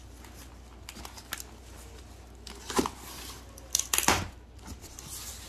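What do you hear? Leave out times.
Packaging being handled and torn open: irregular rustling and crinkling with a few sharp knocks.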